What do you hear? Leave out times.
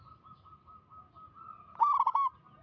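Zebra doves (perkutut) cooing.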